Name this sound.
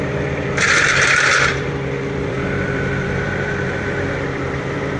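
boat lift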